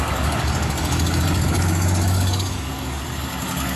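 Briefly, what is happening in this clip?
Heavy diesel trucks driving past, engines and tyres rumbling.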